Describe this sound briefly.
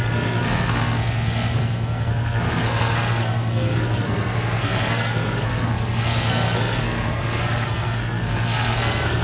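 Steady low drone of a boat engine under a wash of water and wind on the microphone.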